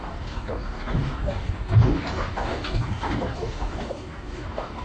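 Hands scrubbing shampoo into a wet dog's coat in a bathtub: squelching lather and small splashes in the shallow tub water, with a low bump about two seconds in.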